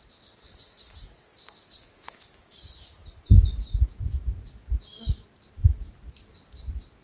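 Insects chirping in rapid trains of short, high-pitched pulses, with a few brief bird calls among them. Low thumps and rumbling come in from about three seconds in and are the loudest sound.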